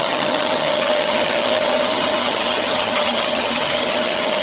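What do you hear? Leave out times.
Paper egg tray production line running: a steady mechanical whir with a constant whine, swelling louder a few times.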